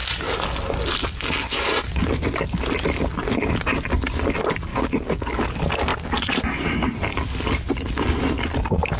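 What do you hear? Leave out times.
Close-miked eating sounds of pizza being bitten and chewed: crisp crust crunching and wet mouth sounds, over and over without a break.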